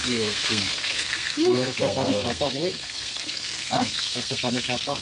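Whole tilapia frying in hot oil in a wok, a steady sizzle, as the fish are turned and lifted out with a metal skimmer and spatula. A short knock of a utensil on the wok comes about four seconds in. Voices talk over the frying.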